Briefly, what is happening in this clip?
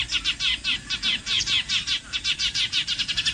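A flock of sparrows chirping and chattering continuously, many rapid overlapping high chirps.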